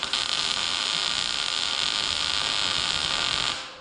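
MIG welder laying a tack weld: a few sharp clicks as the arc strikes, then a steady hiss for about three and a half seconds that stops near the end.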